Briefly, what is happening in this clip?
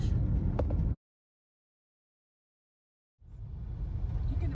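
Steady low rumble of a car on the road, heard from inside the cabin.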